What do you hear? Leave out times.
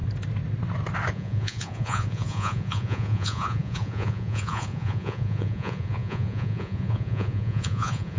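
Powdery ice crunching and crackling as gloved hands squeeze and press a mound of it, in many small irregular crunches. A steady low hum runs underneath.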